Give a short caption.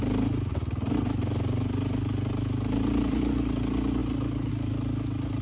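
Dual-sport motorcycle engine running while the bike is ridden.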